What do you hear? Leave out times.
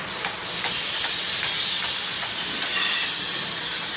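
DCGF32-32-10 glass-bottle carbonated drink rinsing-filling-capping machine running.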